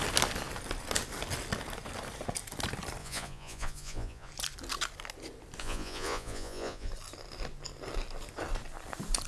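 Close-miked chewing and biting of bacon sriracha French fries, with short crunchy clicks, mixed with the crinkling of a paper food wrapper being handled.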